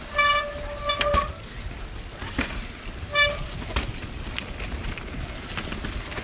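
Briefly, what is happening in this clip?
Mountain bike disc brakes squealing in short steady-pitched bursts.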